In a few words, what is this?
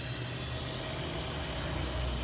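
pump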